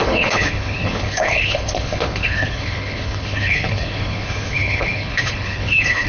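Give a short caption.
Small birds chirping in short, repeated calls that slide up or down in pitch, over a steady low hum. A few sharp clicks and knocks cut in.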